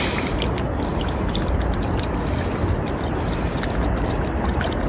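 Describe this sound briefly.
Canada geese pecking at bread crumbs on the water, with bread crumbled by hand over them.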